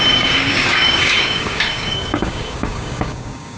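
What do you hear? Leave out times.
Sounds in a stone-floored elevator lobby.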